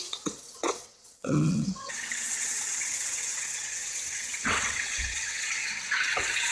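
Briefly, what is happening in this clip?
Flour-coated chicken thighs frying in a pot of hot oil.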